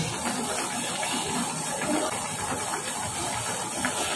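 Pot of noodle soup boiling on a gas stove: a steady bubbling hiss, with a sharp click just after the start and another near the end.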